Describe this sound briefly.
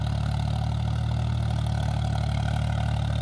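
Ford 4610 tractor's three-cylinder diesel engine working as the tractor ploughs through a flooded rice paddy.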